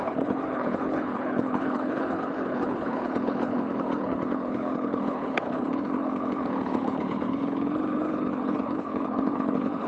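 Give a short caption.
Off-road vehicle engine running steadily while riding a trail, its pitch shifting a little with the throttle.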